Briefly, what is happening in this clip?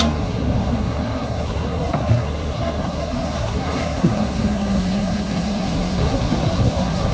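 Heavy diesel engines of dump trucks and a bulldozer running at an earthmoving site, their pitch shifting as they move.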